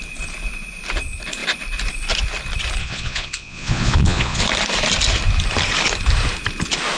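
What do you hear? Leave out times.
Dry leaves and kindling rustling and crackling as they are handled and set alight to start a small campfire, in irregular bursts.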